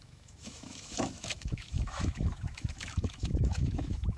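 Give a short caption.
Handling and movement noise aboard a small fishing boat on the water: irregular knocks and bumps over a low rumble of wind on the microphone.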